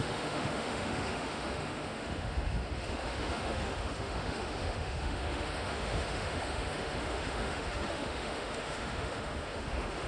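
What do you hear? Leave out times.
Small waves washing and lapping over a shallow sandy shore in a steady hiss of moving water, with wind rumbling on the microphone.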